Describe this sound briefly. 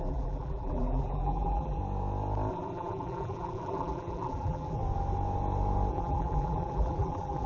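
Kymco Agility 50 moped's 50 cc engine running under way, its note climbing and dropping several times as the throttle is opened and eased, over a steady low rumble.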